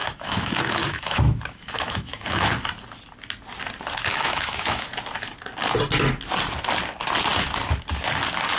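Plastic courier mailer bag being torn open and crinkled by hands, an irregular rustling and crackling of thin polyethylene, with a sharp knock about a second in.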